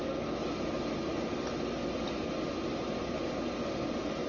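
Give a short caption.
Steady hum and hiss inside a standing JR Kyushu Kashii Line BEC819 battery train, its onboard equipment running while it waits at a platform, with a thin steady high whine over the hum.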